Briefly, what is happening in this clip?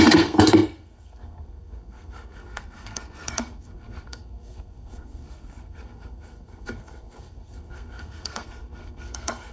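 Metal parts of a Kwik-Way portable valve seat cutter being handled on a Model A Ford engine block, with the cutter's motor not running.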